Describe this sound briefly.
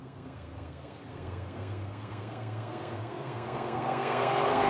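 Dirt late model racecar's 602 crate V8 running hard laps around a dirt oval.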